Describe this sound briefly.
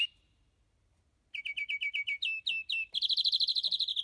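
A caged finch of the greenfinch type sings long, loud phrases of rapid trilled notes. There are three main phrases with pauses between them, and a few short notes in the gaps.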